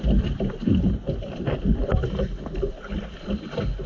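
Water sloshing against a small boat's hull, with one sharp knock about two seconds in.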